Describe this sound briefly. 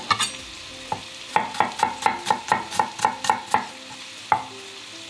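Chef's knife mincing garlic on a plastic cutting board.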